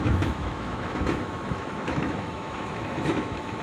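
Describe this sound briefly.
Meitetsu commuter train running.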